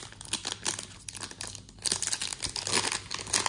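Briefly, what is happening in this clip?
Foil wrapper of an Upper Deck MVP hockey card pack being torn open and crinkled by hand, a dense crackling that comes in two spells.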